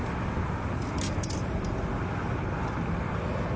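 Steady low rumbling background noise, with a few faint light splashes of water about a second in as a small bass is let go at the surface.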